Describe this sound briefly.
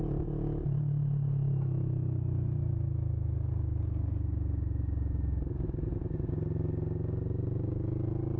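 CFMoto 400NK motorcycle's 400 cc parallel-twin engine under way in traffic.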